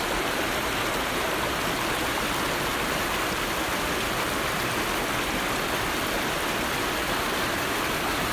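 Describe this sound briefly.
A shallow forest river flowing steadily over riffles, an even splashing hiss of water that stays the same throughout.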